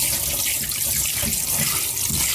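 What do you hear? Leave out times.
Kitchen tap's spray head running water into a steel sink while a plastic dog bowl is rinsed.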